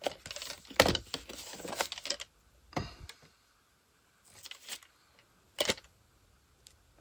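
Handling noise of a VHS tape in its cardboard sleeve being turned over in the hand: rustling and a few short knocks and clicks, the loudest about a second in.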